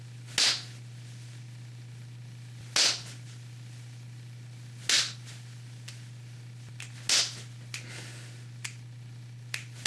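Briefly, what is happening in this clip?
Finger snaps and sharp body-percussion clicks, layered from several overdubbed takes of one performer.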